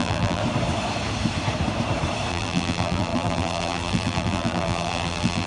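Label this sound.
train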